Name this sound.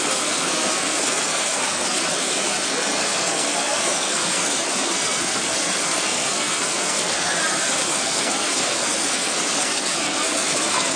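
waterfall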